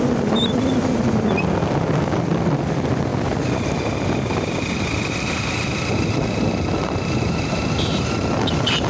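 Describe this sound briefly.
Steady wind rushing over the microphone, with motorcycle engine and road noise, recorded from a moving motorcycle.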